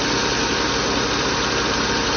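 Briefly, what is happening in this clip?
Steady running of the sand-pumping machine's engine, mixed with the rush of sand-and-water slurry pouring from two pipes into a barge's steel hold. The sound stays even and unchanging throughout.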